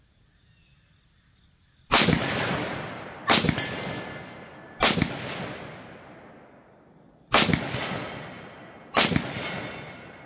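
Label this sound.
rifle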